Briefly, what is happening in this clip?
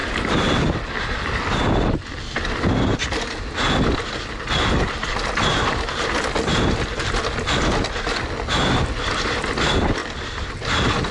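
A fast downhill run heard from a camera on the rider.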